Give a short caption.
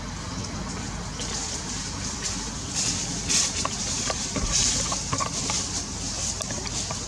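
Leaves rustling and twigs snapping in surges as macaques climb and shift among tree branches, with scattered sharp clicks and faint animal calls.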